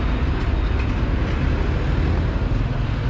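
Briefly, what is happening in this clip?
Street traffic: vehicle engines running close by.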